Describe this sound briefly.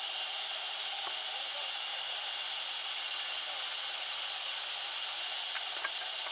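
Sawmill band saw ripping through a large log, a loud, steady, hissing sawing noise as the blade cuts a plank.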